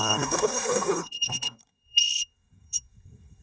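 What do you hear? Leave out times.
FPV quadcopter lying in snow with its lost-model beeper sounding short high beeps.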